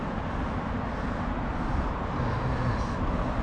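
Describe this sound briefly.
Road traffic: cars running past on a busy town road junction, a steady mix of engine and tyre noise.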